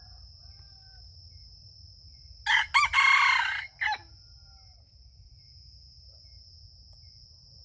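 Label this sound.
rooster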